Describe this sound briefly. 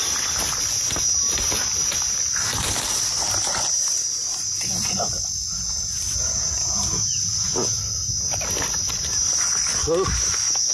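Steady high-pitched chorus of insects, with scattered clicks and rustles.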